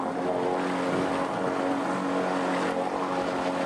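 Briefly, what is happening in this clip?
Boat engine running steadily at a constant speed, with wind and water noise over it.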